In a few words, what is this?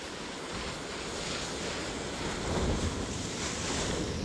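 ocean surf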